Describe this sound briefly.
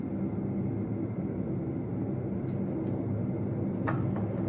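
A steady low rumble runs under a few sharp clicks of a wooden spatula against a stainless steel pan as a thick sauce is stirred.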